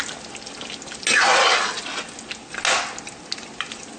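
Metal spoon stirring thick chicken curry gravy in a non-stick pan: a short wet scraping stir about a second in, then a sharp clink of the spoon against the pan, the loudest sound, about three seconds in, with a few light taps between.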